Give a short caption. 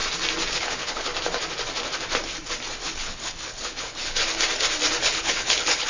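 Boar-bristle shaving brush (Semogue 610) swirling quickly through tallow shaving soap lather, a rapid wet brushing hiss of bristles.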